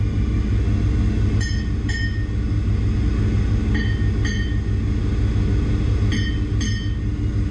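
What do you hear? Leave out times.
Loud, steady hum of ship's engine-room machinery, carrying through the inside of a large marine engine.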